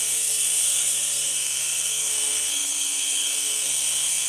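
Griffin Helo-TC toy RC helicopter in flight, its small electric motors and rotors making a steady whirring buzz with a high whine.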